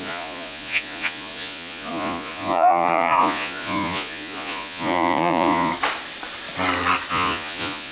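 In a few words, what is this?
puppy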